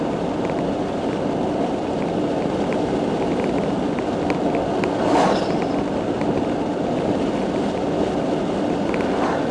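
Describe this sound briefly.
Steady road and tyre noise of a car driving at highway speed, heard inside the cabin, with a few short sharp clicks or knocks.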